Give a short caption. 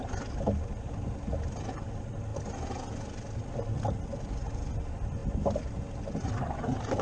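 Sea and wind noise around a rigid inflatable boat drifting on open water.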